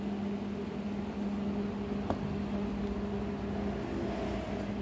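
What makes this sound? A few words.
electrical hum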